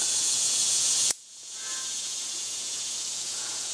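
A steady hiss broken by a single sharp metallic click about a second in, as the bolt assembly of an SKB Ithaca 900 semi-automatic shotgun is pulled back past its small locking fingers. The hiss drops out right after the click and slowly comes back.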